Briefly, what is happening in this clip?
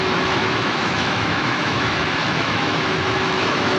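Jiulong horizontal grinder shredding branches into wood chips.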